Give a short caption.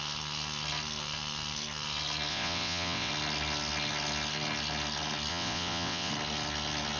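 Pneumatic chipping tool hammering rust and old paint off a steel deck.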